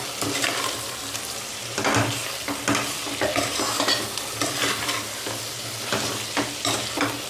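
A metal spoon stirring thick, oily spiced chicken masala in a pot, with irregular scrapes and knocks against the pot a few times a second over a steady sizzle from the frying masala.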